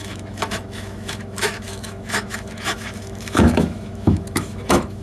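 Scissors cutting through a stiff cardboard tube (a wrapping-paper tube): a series of snips and crunches, roughly one every half second to second, the loudest about three and a half seconds in.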